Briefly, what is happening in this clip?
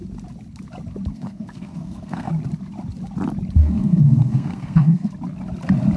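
Muffled underwater noise picked up by a camera held below the surface: uneven low rumbling swells of water noise with scattered sharp clicks.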